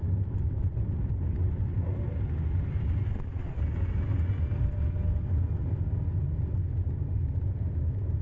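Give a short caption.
Steady low rumble of a bicycle ride: wind buffeting the microphone together with tyre and road noise.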